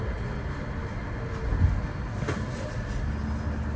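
Sengkang LRT rubber-tyred automated light rail car running along its guideway, heard inside the cabin: a steady low rumble with a single light click about midway.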